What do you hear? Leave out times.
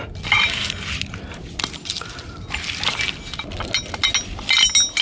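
Steel chain and its grab hook clinking and jingling against a snatch block as the chain is rigged through it, in many short irregular rattles.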